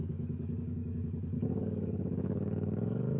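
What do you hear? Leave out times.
Yamaha R7's parallel-twin engine running through a Toce full-system exhaust while being ridden, its note rising and falling with the throttle.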